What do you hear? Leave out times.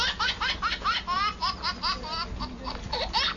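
Rapid, high-pitched laughter.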